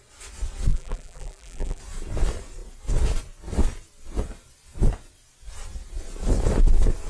Blanket noises d7s(2)
Heavy Blanket getting Moved Around
Blanket, Heavy, Large